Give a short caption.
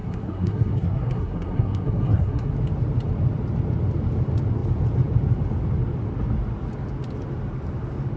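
A car's steady engine and road rumble inside the cabin at freeway speed.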